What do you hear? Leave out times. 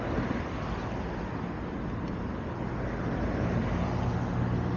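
Road traffic on an adjacent multi-lane road, cars passing one after another in swells of tyre and engine noise.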